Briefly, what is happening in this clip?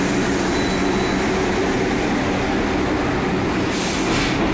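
New York City subway R62A train standing at a station platform with a steady hum.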